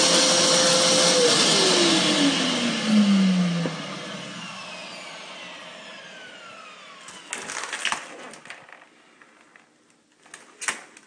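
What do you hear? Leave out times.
Vacuum cleaner running steadily while sucking the air out of a vacuum storage bag holding a duvet.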